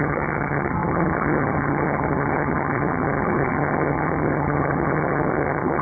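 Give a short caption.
Slowed-down slow-motion audio: a deep, steady rushing wash of water splashing on a plastic water slide.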